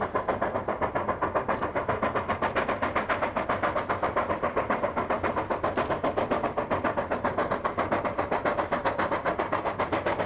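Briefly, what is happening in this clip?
Steam locomotive working hard, its exhaust beating in a fast, even chuff, with a few faint sharp clicks now and then.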